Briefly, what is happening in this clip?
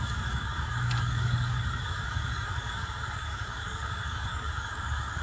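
Steady hiss of hot air blowing from a hot air rework station's Quadra-Flow nozzle, set to about 12–13 psi, onto a surface-mount chip to reflow its solder.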